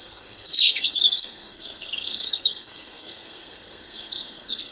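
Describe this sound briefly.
European robin singing.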